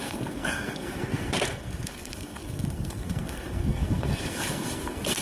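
Wind buffeting the microphone, with two sharp woody cracks, one about one and a half seconds in and a louder one near the end, as a woody vine hanging from a tree is pulled on.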